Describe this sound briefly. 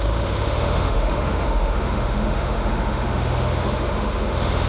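Swaraj 744 XT tractor's three-cylinder diesel engine running hard under heavy load, pulling a fully loaded soil trolley with enough strain to lift its front wheels.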